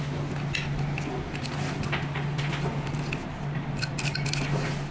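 Short plastic clicks and taps as the parts of a roller-massage handpiece, its ball cage and handle housing, are handled and fitted together, one sharper click about half a second in and a quick cluster of clicks near the end, over a steady low hum.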